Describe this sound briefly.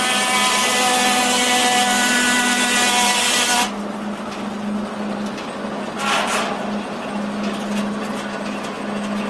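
Steam-driven 1890s sawmill running with a steady hum.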